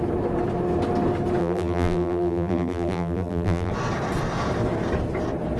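Vintage tram running along its track, heard from inside the car: a steady low rumble of wheels on rail with scattered clicks over the joints. A steady hum runs through the first half, then fades, and a brief hiss follows a little after.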